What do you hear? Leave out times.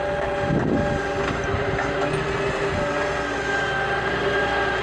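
Doosan 140WV wheeled excavator working, its engine and hydraulics running steadily with a high whine.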